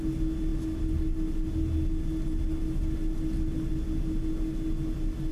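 Cabin noise inside a taxiing jet airliner: a steady engine hum with a held tone over a low rumble.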